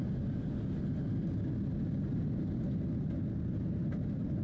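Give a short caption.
Jet airliner's engines at takeoff power heard from inside the cabin: a loud, steady rumble through the takeoff roll and liftoff.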